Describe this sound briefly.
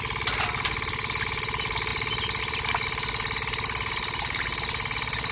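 A small motor running steadily, with a dense low hum and a faint held whine, broken by a few light clicks and taps.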